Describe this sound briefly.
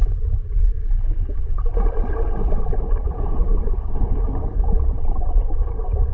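Underwater sound picked up by a submerged camera: a steady low rumble of moving water, with a fainter gurgling, whirring layer that swells several times.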